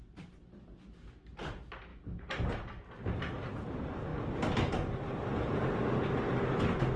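Large wooden barn doors being slid shut: a few knocks, then from about two and a half seconds in a continuous rolling rumble with bumps as the heavy doors travel across the opening.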